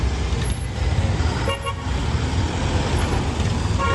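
A bus engine running in busy street traffic, with a short vehicle horn toot a little under two seconds in.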